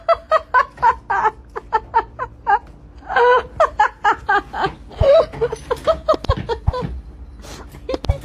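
A person laughing in a long run of short, quick bursts, loudest about three seconds in.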